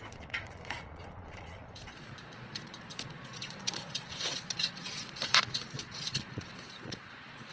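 Blue protective plastic film crinkling and crackling in irregular bursts as it is peeled off the stainless steel parts of a new patio gas heater.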